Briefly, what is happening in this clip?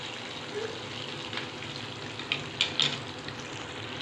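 Batter-dipped potato pinwheels frying in hot oil in a pan, a steady sizzle with bubbling as they fry toward golden brown.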